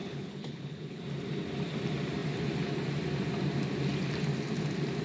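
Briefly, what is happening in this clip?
Metal spatula clinking and scraping against a wok while cabbage is stir-fried.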